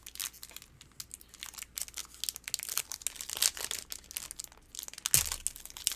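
Foil wrapper of a Magic: The Gathering booster pack crinkling and being torn open by hand, in a run of irregular crackles. A single dull thump, the loudest sound, comes a little past halfway.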